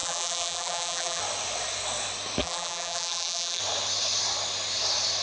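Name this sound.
TIG welding arc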